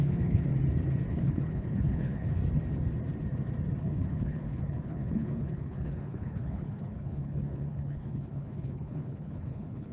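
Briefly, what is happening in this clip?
Street traffic passing.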